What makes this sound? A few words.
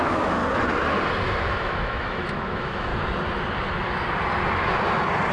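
car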